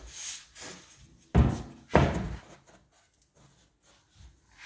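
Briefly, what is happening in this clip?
Rubbing and scraping of a wooden skirting board being handled and set against the wall.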